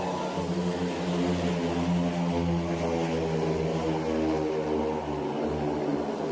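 Four speedway bikes racing, their 500 cc single-cylinder methanol engines running together. The engine notes overlap in one steady, loud drone.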